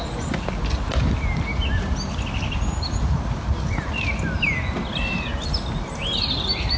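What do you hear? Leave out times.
Small birds chirping and singing in short, quick calls over a steady low outdoor rumble.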